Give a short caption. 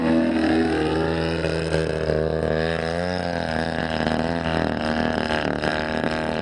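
Petrol engine of a 120cc-size radio-controlled Yak 54 aerobatic plane running in flight.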